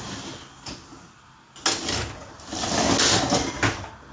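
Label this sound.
dishwasher rack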